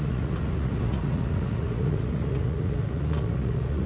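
Cessna 310R's twin piston engines running steadily at low power after landing, a constant low drone.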